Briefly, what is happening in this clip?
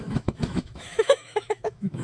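A Pomeranian growling in play while it shakes and tugs a plush toy on bedding, with irregular bursts of the covers rustling and a few short whiny notes.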